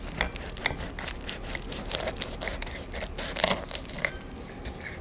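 Knife sawing down through a crisp oven-baked ham-and-cheese toast sandwich, the browned bread crust crunching and crackling in many small irregular cracks.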